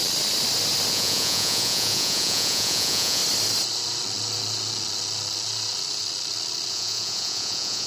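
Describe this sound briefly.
Electric drill boring holes into a wall, a loud steady high whine.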